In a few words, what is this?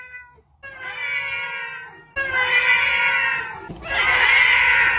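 cat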